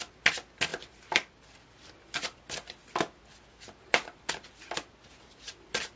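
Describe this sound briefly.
A tarot deck being shuffled by hand.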